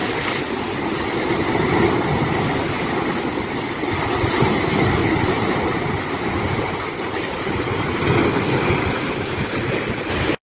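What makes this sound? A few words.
sea waves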